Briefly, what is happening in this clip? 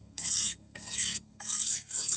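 Steel knife blade, made from chainsaw bar steel, being honed on a wet sharpening stone.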